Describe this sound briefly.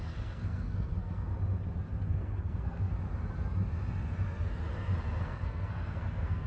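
Steady low rumble of engine and road noise inside a moving car's cabin at highway speed.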